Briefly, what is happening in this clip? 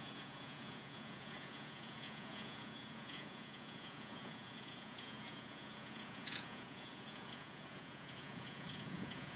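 Ribbon-rail work train creeping ahead while unloading continuous welded rail: a steady diesel engine hum under the noise of steel rail dragging off the cars onto the ties.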